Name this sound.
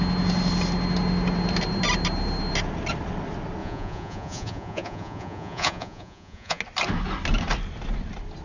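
truck engine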